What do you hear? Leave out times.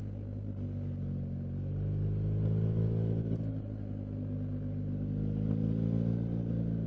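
BMW R1250GS Adventure's boxer-twin engine under way, its note rising with the throttle and falling away again several times, with short dips in level where the rider shifts gear or rolls off for a bend.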